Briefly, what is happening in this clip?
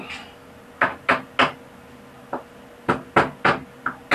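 A run of sharp, hard knocks: a few light ones.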